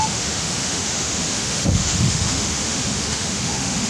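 Steady wind noise buffeting the microphone, with a brief low thump about two seconds in.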